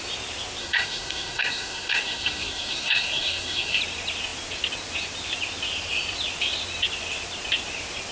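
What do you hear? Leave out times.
Birds at a winter feeder.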